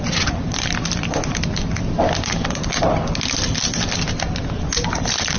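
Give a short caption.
A chocolate bar's plastic-and-foil wrapper being crinkled and torn open by hand: irregular crackling and rustling, with a few sharper snaps.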